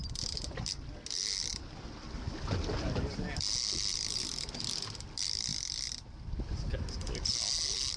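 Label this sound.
fishing reel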